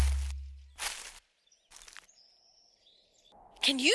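A deep drum beat at the start, the last of a steady beat, rings and fades over about a second. A brief soft rustle follows about a second in, then near silence.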